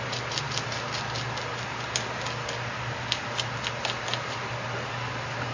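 Small, light, irregular clicks and taps of craft supplies being handled on a desk, stopping a little before the end, over a steady low hum.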